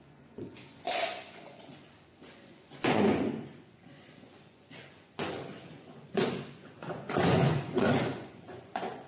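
Workshop handling noises: a series of about seven sharp knocks and clunks spread through the stretch, the loudest about a second, three seconds and seven and a half seconds in. Among them is a caulking gun being set down on the wooden table.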